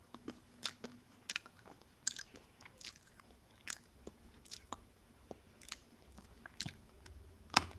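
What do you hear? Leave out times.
Close-up crunching and chewing of a hard, brittle chunk, likely one of the chalky clay stones.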